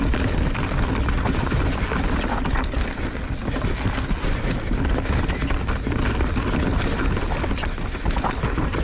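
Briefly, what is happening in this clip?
Mountain bike ridden fast down a rough dirt singletrack: knobby tyres rolling over dirt and roots, with the bike's frame and chain rattling in frequent clatters and knocks over a constant rushing noise.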